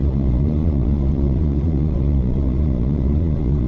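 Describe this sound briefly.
Steady cabin noise inside a Boeing 737-900ER on approach to land: a deep, even rumble of its CFM56-7B engines and of air rushing past the fuselage and extended flaps, with a few faint steady tones above it.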